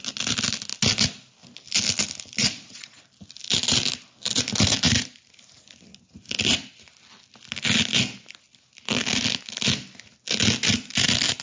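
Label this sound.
velcro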